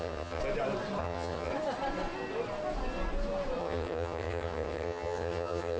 No., Jishan Street, Ruifang District, New Taipei City, Taiwan - Audio Postcard, Taiwan, JiuFen Old Street (九份老街), 12 11 2018
Recorded street scene at JiuFen Old Street (九份老街) with my Tascam DR-40
Voices of vendors, visitors and an erhu player in the background.
Find more recordings trough following link:
12 November 2018, 11:00